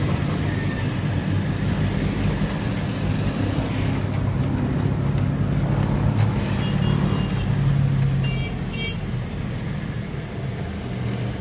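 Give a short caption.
A vehicle's engine running and tyre and road noise heard from inside the cabin while driving, a steady low rumble.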